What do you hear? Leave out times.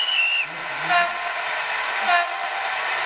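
LokSound 4.0 sound decoder in a Roco model SBB Re 460 electric locomotive, playing locomotive sound through its small speaker.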